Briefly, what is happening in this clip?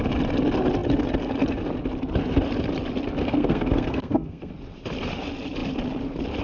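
Mountain bike descending a rocky trail: tyres crunching and rattling over loose stones, with the bike clattering over the bumps.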